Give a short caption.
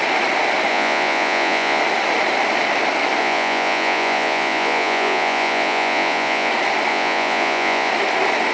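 Lakewood adjustable box fan running, a steady rush of blown air.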